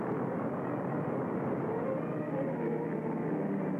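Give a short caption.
Propeller aircraft engines droning steadily.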